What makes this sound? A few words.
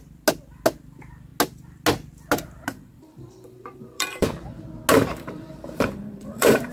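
bamboo chopping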